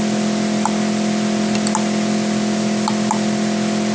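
Computer mouse clicking about five times, two of the clicks in quick succession about three seconds in, over a steady low electrical hum.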